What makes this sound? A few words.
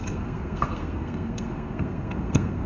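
cordless drill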